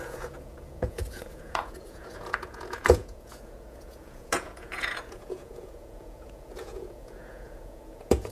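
Scattered small knocks and clicks of handling a wooden radio cabinet: it is turned and set down on the bench mat, and the tuning knob is worked off its shaft. The sharpest knock comes about two and a half seconds in.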